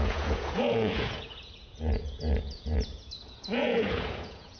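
Hippopotamus calling: deep grunting honks, the two loudest about a second in and about four seconds in, with a run of short deep pulses between them.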